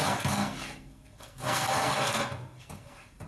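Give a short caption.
Things being handled and knocked about.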